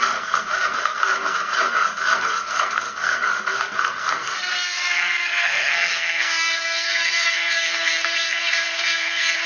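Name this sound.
rotary tool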